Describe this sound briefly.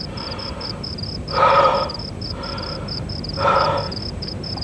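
Night ambience.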